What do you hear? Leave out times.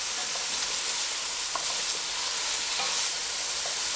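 Frozen broccoli sizzling in hot oil in a stainless steel pot, a steady hiss as the ice on it turns to steam. A wooden spoon stirring it, knocking against the pot now and then.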